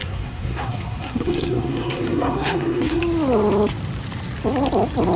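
A cat gives a long, low, wavering yowl of about two and a half seconds that drops in pitch at its end, then a shorter call about a second later, over faint scattered clicks of cats eating.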